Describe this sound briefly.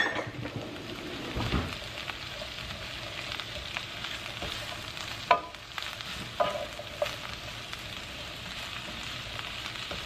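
Shredded cabbage and onion sizzling in a frying pan while a wooden spoon stirs them, with a steady frying hiss. A few sharp knocks of the spoon against the pan.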